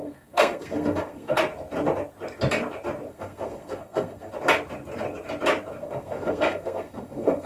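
Whirlpool FSCR90425 front-loading washing machine tumbling a wet load on a cotton 40°C wash: laundry lifting and dropping with splashes in the drum, with a stronger knock about once a second.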